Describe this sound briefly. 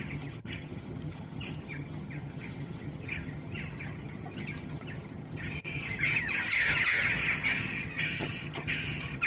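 Mallard ducks quacking.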